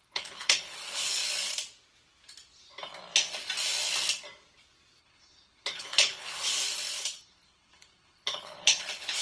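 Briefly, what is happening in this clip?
Hand-cranked circular sock machine knitting rounds.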